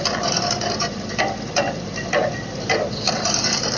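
Volcano attraction's eruption show: sharp clattering strikes at an uneven pace, about two a second, over a steady low rumble.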